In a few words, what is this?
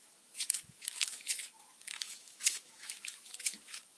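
slime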